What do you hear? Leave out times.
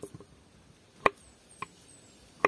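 A kitchen knife cutting through a peeled banana and knocking on a wooden cutting board.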